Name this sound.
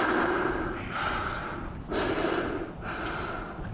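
breathing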